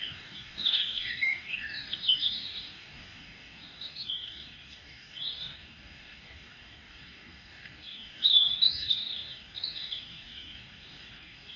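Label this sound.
songbird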